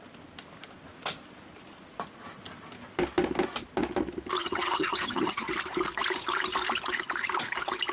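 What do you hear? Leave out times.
Paint being stirred and sloshed with a stick in a plastic bucket, a long wet, crackly churning.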